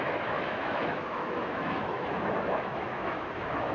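A CF-101B Voodoo's twin Pratt & Whitney J57 afterburning turbojets in a fly-by, a steady rushing jet noise that holds level throughout.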